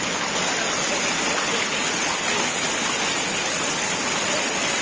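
Steady rush of falling water from a waterfall, with water spilling over rocks close by.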